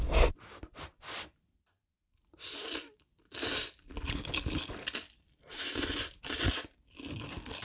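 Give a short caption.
Close-miked eating of Daebak Ghost Pepper instant noodles.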